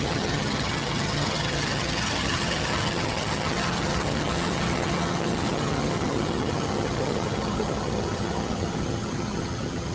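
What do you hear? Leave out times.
High-pressure water jets of a touchless automatic car wash spraying the car, heard from inside the cabin.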